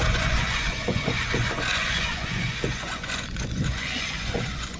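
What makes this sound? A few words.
fishing reel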